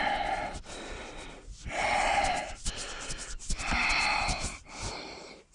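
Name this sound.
breathing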